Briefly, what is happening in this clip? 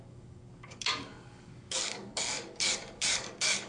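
Blower housing screws on a Briggs & Stratton small engine being driven in by hand with a nut driver.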